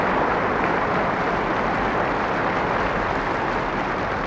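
Large stadium crowd applauding steadily, the clapping dying down near the end.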